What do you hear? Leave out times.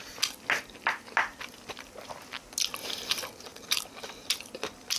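Close-miked eating sounds: a mouthful of namul bibimbap being chewed, with many sharp, irregular clicks, and a wooden spoon mixing rice and vegetables in a wooden bowl.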